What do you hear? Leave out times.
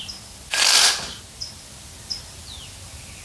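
Rustling crash of leaves and branches as something falls into a bush.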